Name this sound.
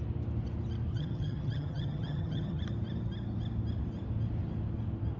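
bird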